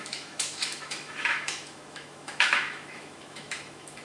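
Hands handling small hard rifle-stock parts and hardware on a tabletop: a scattering of light clicks and clinks, with the sharpest tap about two and a half seconds in.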